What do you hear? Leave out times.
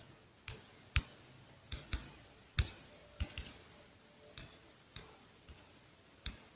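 About fifteen faint, irregularly spaced clicks from fingertip taps on a phone touchscreen, pressing the arrow buttons one tap at a time.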